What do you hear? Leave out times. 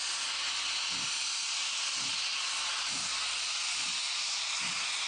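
Norfolk & Western 475, a 4-8-0 steam locomotive, standing with steam hissing loudly and steadily.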